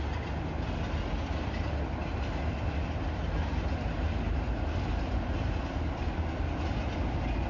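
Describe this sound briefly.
Class 33 diesel locomotive running with a steady low engine rumble as it draws slowly into the platform.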